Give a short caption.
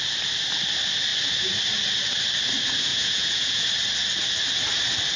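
Steady chorus of insects, a continuous high-pitched drone that holds the same pitch without a break.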